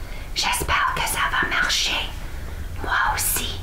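A woman whispering a few soft, breathy words, in two short stretches: one starting about half a second in and another about three seconds in.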